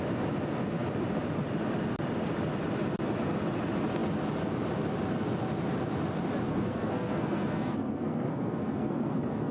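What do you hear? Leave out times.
Steady in-flight cabin noise of a Boeing 737-800 heard from a seat over the wing: a dense rush of CFM56 turbofan engine and airflow noise with a few faint steady tones.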